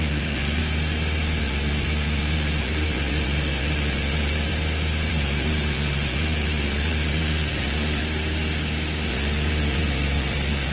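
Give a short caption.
Piper single-engine light aircraft's piston engine and propeller droning steadily in cruise flight, heard inside the cabin.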